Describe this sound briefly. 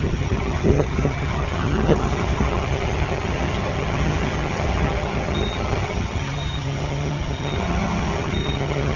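Diesel engine of a truck-mounted hydraulic crane running steadily, with humming tones from the hydraulics that shift pitch a few times as the crane is worked.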